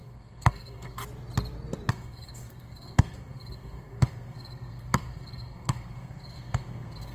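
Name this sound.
basketball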